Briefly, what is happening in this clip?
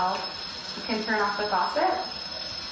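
Paper towel pulled from a wall dispenser with a few sharp rustles.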